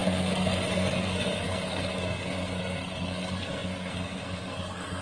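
Kubota rice combine harvester's diesel engine running with a steady low drone, growing fainter as the machine moves away.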